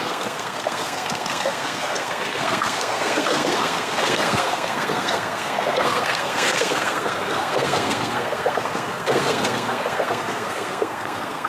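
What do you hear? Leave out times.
River water running and splashing around a drifting boat, with many small irregular splashes over a steady rush.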